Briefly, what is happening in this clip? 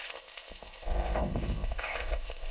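Underwater sound from a speargun-mounted camera: a steady faint crackle of many small clicks.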